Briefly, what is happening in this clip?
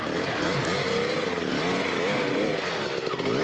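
Dirt bike engine working hard on a steep hill climb, its revs rising and falling again and again as the throttle is worked.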